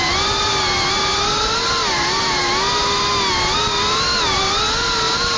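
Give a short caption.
GEPRC Cinelog 35 FPV cinewhoop's brushless motors and ducted propellers whining loudly, heard from the camera on board the drone, the pitch wavering up and down with throttle as it manoeuvres.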